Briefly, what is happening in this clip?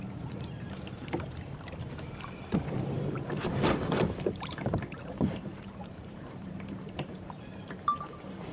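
Handling sounds aboard a kayak: scattered knocks, taps and rustles.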